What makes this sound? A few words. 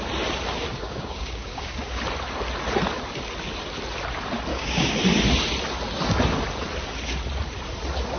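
water waves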